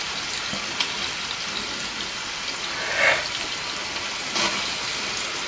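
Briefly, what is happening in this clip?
Oil sizzling steadily in a frying pan of onions and green beans.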